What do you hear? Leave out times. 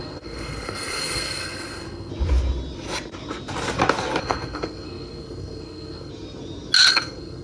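Hands handling things on a kitchen counter: a short rustle and soft scrapes, a dull thud and a few light clicks.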